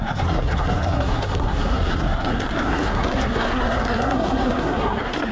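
Steady rushing noise with a heavy low rumble, as of wind on the microphone and road noise while riding an e-bike.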